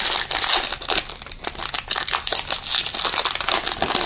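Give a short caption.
Foil hockey card pack wrapper being torn open and crinkled as the cards are pulled out.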